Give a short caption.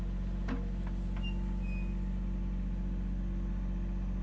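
Mahindra 1626 compact tractor's three-cylinder diesel engine running steadily while its backhoe works, with a few sharp knocks scattered through.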